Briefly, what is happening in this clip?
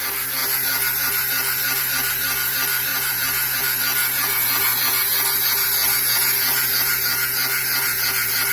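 Small AA-battery electric motor and gear train of a Tamiya Flying Seagull display kit running steadily, whirring as its crank drives the seagull's flapping wings.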